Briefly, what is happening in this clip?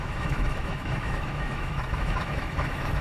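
A vehicle running steadily, heard as a constant low rumble, with a few short knocks along the way.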